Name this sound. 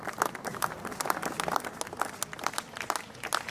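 clapping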